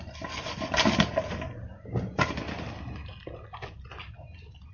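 Cauliflower florets being dropped into thick gram-flour batter in a steel bowl and mixed in by hand. The batter and florets make irregular soft sounds, loudest about a second in and again after two and a half seconds, then smaller ones.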